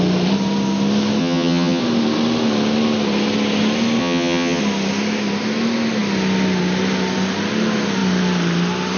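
Limited Pro Stock pulling tractor's turbocharged diesel engine running flat out under load as it drags the weight sled down the track. The engine note holds high and steady, wavering slightly up and down.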